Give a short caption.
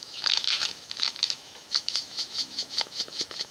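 Dry granules rubbed between fingertips and sprinkled onto a mound of flour.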